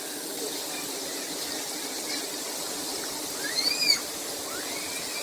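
Lake water running steadily as it overflows and spills down, with a few short high chirps about three and a half seconds in.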